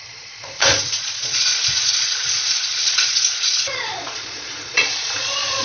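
A paratha laid into hot oil in a frying pan starts sizzling loudly about a second in and keeps frying steadily. Near the end a spatula knocks a couple of times against a cooking pot as it stirs.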